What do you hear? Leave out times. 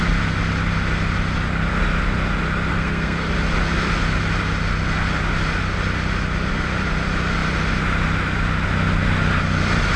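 Motorcycle engine running steadily at cruising speed, with wind rushing over a helmet-mounted microphone.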